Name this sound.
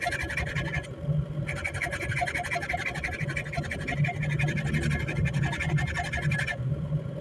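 metal file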